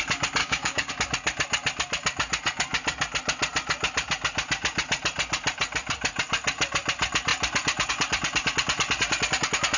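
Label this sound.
tractor engine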